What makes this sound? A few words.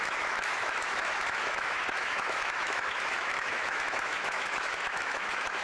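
audience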